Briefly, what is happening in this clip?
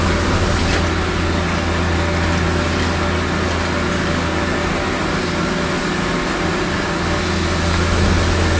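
Doppelmayr UNI-G detachable chairlift drive terminal running: a steady machine hum with a low tone and overtones, with a few sharp clicks as chairs pass through.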